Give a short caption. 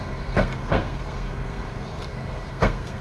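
Crisp snaps of fresh vegetable stems being broken by hand over a bowl of noodle soup.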